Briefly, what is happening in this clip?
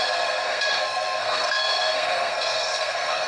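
MTH O gauge Milwaukee Road Hudson model steam locomotive and its passenger cars running on the track, with a steady rolling sound.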